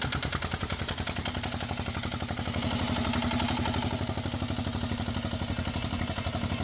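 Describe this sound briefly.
Diesel engine of a homemade Sanedo tractor running under load while it pulls a cultivator through soil, a steady rapid beat of firing strokes.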